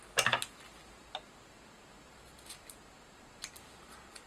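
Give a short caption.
Scattered small clicks and snips of hands handling fly-tying tools and materials.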